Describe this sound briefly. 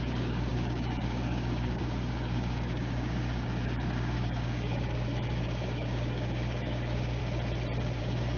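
Engine-driven welding machine on a pickup bed running steadily with a low, even hum while it supplies a welding arc of about 170 amps DC.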